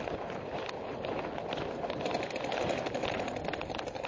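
Running footsteps pounding on a dirt field with gear jostling, one footfall about every two-thirds of a second. From about two seconds in, paintball markers fire in faint rapid strings of pops.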